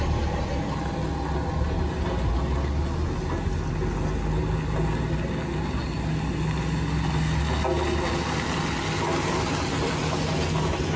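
Steady low drone of vehicle engines as a car and then motorcycles pass slowly on a muddy unpaved road.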